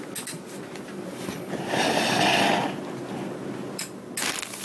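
Plastic mailer bag rustling and crinkling as it is handled, loudest for about a second in the middle, with a sharp knock about four seconds in.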